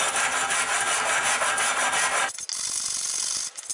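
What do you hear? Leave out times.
Tap water runs and splashes into a container holding the knife parts.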